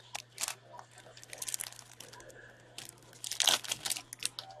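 Foil trading-card pack wrapper being torn open and crinkled by hand: a run of irregular crackling rustles, the loudest about three-quarters of the way through.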